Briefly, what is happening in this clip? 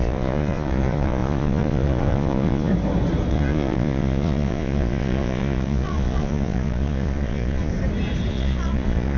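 Busy road traffic with vehicle horns honking.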